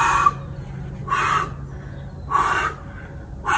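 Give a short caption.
A climber's hard, rhythmic breathing under effort on a steep route.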